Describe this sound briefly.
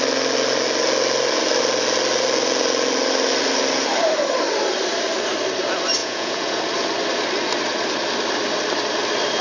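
Farmall tractor's diesel engine running hard and steady under full load as it pulls the weight-transfer sled.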